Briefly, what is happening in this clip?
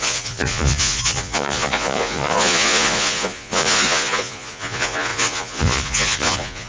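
Plastic wrap crinkling and tearing as a sealed box of trading cards is unwrapped and opened, with a few dull knocks as the cardboard box and the foil card packs are handled and set down.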